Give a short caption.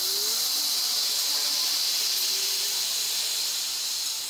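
Street sound and wind on a handlebar action camera's microphone during a bike ride, played back at triple speed: a steady high hiss that swells and fades.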